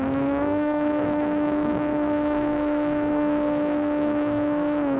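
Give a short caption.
Electric motor and propeller of an AXN Floater Jet RC plane, heard from on board: a steady whine over hiss.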